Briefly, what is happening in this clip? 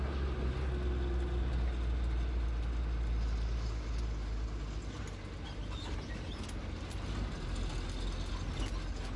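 A bus engine is heard from inside the cab while driving, with a steady low rumble and frequent rattles and clicks from the vehicle.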